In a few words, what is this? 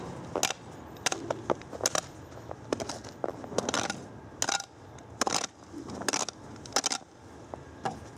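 clicks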